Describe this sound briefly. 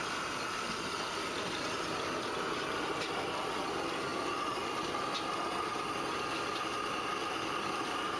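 Vintage Hornsby-Ackroyd hot-bulb oil engines running, heard one after another. The sound changes abruptly a few times as one engine gives way to the next.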